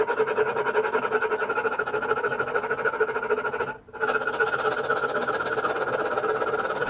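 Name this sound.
file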